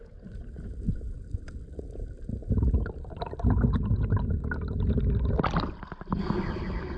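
Water rushing and rumbling past an underwater camera during a freediver's ascent, scattered with small clicks and bubbling. The surface breaks about five and a half seconds in, adding a brighter splashing hiss.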